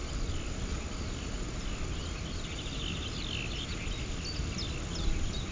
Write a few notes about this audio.
former Soviet airfield, MiG fighter jets, bunkers, shelters, Background Listening Post, DDR, insects, birds